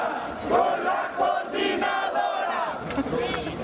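A crowd of protesters shouting together, many voices at once and without a break.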